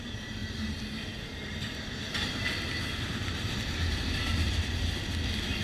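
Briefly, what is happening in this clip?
Loaded double-stack intermodal container cars of a freight train rolling past close by: the steady rumble and roar of steel wheels on rail.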